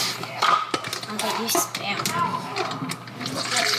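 Kitchen things being handled on a counter: a sharp clack just over half a second in, a lighter knock near two seconds, and low clatter between.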